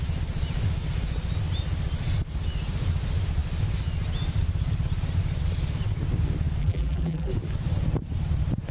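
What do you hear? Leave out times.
Wind buffeting the microphone outdoors: a loud, steady, fluttering low rumble.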